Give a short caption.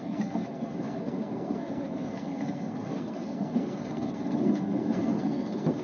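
Steady rumble of a passenger train running along the track, heard from inside the carriage.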